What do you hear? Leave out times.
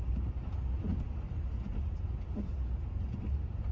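A car driving on snowy streets: a steady low road rumble and tyre noise, with frequent small knocks and thumps throughout.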